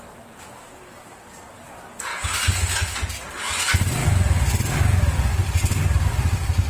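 Motorstar Star Idol motorcycle engine started about two seconds in, catching and then running louder with a fast, even pulse from about three and a half seconds in. It is being run to hear whether the slapping of its loose timing chain has been cured by a newly replaced chain tensioner.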